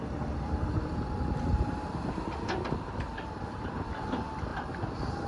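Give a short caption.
Hydraulic crawler excavators digging soil and loading dump trucks.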